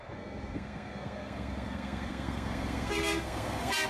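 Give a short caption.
Semi truck's diesel engine drones as it approaches and passes close, sounding its air horn.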